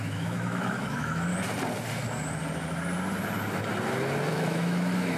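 Off-road 4x4's engine running, its pitch rising and falling as it revs, with a thin high whine that climbs steadily for a few seconds.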